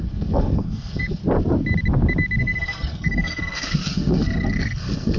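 Handheld metal-detector pinpointer beeping at one high pitch: short beeps that quicken and run into longer steady tones about halfway through as the probe closes on a metal target in the soil. Underneath, low rustling of soil being worked by hand and wind.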